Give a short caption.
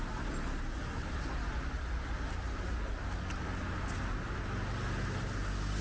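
Road traffic: a steady engine rumble from passing vehicles.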